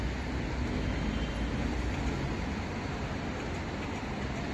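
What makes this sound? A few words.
traffic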